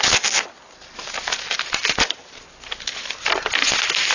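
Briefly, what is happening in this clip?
Plain paper crinkling and tearing as a pet rabbit bites and pulls at a sheet held to its mouth: irregular sharp crackles and short ripping bursts.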